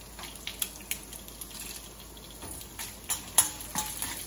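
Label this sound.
frying pan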